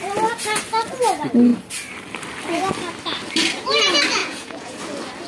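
Children's voices talking and calling out in high-pitched chatter, with a few short clicks in between.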